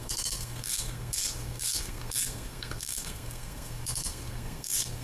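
Drag clicker of a Penn Fierce III 4000LL spinning reel, clicking in short quick runs about every half second as the spool is turned by hand against the front drag to test it.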